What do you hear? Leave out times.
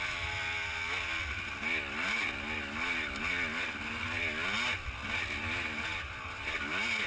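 Enduro dirt bike engine being ridden hard on a rough trail, its revs constantly rising and falling as the throttle is worked through gear changes. Scattered knocks and clatters come from the bike hitting bumps.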